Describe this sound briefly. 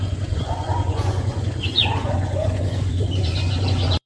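Small birds chirping a few times over a steady low outdoor rumble.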